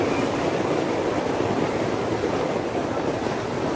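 Diesel-hauled passenger train rumbling steadily across a railway bridge over the sea, heard as an even rushing noise with no distinct clicks or engine note.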